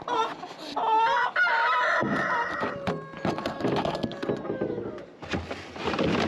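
Chickens clucking, with one long rooster crow about halfway through. A dense rustling noise follows near the end.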